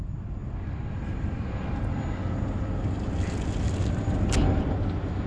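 A motor vehicle approaching, its noise swelling steadily over several seconds, with one sharp click a little past the middle.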